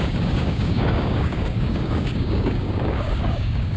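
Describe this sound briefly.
Heavy wind buffeting on the GoPro's microphone over the rush and splash of water under a windsurf board sailing at speed.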